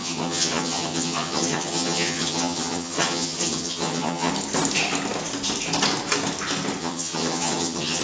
Differdange, Luxembourg - Water on metal
In an underground mine, in the middle of a tunnel, water is falling on a rotten sheet metal.
Hussigny-Godbrange, France, 28 March 2016, 09:40